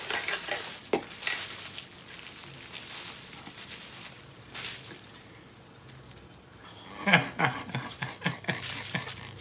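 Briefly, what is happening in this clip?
Bubble wrap and plastic packing being handled and pulled open.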